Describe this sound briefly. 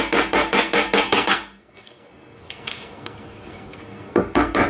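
Claw hammer driving nails into the edge of a pine board.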